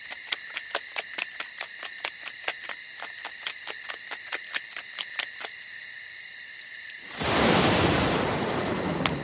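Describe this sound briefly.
Steady chorus of crickets chirping.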